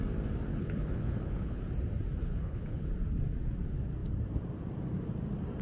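Steady rumble of road traffic on a busy city avenue, cars driving past close by.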